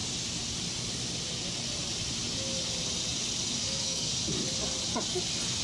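Outdoor ambience in the grass: a steady high hiss over a low rumble, with a few faint bird calls, one of them a falling note, between about two and a half and five seconds in.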